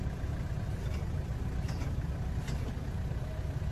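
Off-road 4x4's engine running steadily at low revs, a deep continuous rumble, with three faint clicks in the middle.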